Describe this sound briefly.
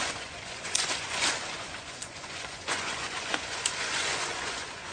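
Leafy branches rustling as they are handled and laid onto a roof of branches, with a few sharp cracks of twigs among them.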